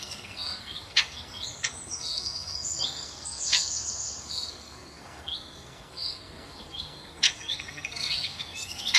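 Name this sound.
songbird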